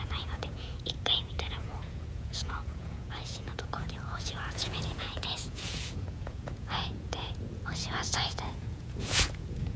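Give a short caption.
Soft whispering in short breathy strokes over a low steady hum.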